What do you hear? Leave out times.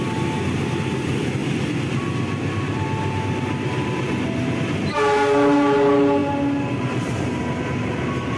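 Diesel-hauled container freight train passing close by, with a steady rumble of locomotive and wheels on the rails.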